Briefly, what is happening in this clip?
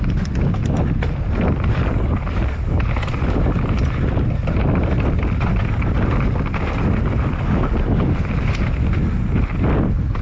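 Wind buffeting the microphone of a mountain biker's action camera during a fast descent of a dirt trail, with tyre noise on the dirt and the bike clattering over bumps throughout.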